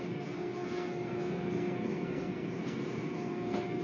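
Car wash machinery running: a steady mechanical drone with a constant hum, and two short clicks about three and four seconds in.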